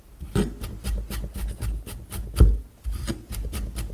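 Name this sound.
knife chopping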